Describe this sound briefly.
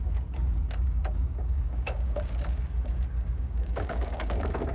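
Volkswagen Beetle's air-cooled flat-four engine idling steadily, with scattered sharp clicks.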